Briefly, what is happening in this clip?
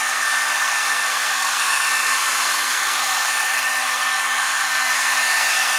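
Hair dryer switched on and blowing steadily, a constant whirring hum with airy rush, heating the heat-cure filler compound in a leather repair so that it hardens.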